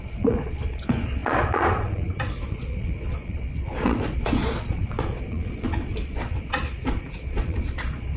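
Close-miked eating sounds: a man drinking water, then eating rice by hand, with swallowing, chewing and scattered small clicks and taps of hand and dish. The loudest are two sharp sounds close together about one and a half seconds in.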